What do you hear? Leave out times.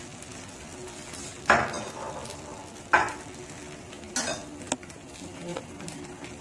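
Jianbing crepe frying on an electric baking pan, a faint steady sizzle.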